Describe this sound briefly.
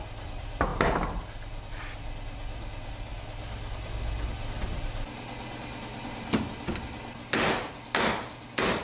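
Hammering.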